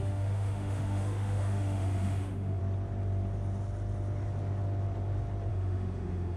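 Boat motor running at a steady speed, a constant low drone, with a rushing hiss of wind and water that drops away about two and a half seconds in.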